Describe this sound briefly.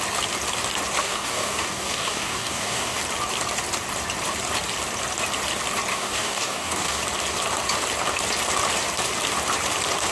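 Steady rain falling on a corrugated metal roof, a dense patter of many small drop ticks.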